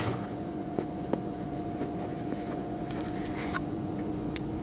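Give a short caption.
Handling noise, presumably from a kaleidoscope being held and turned.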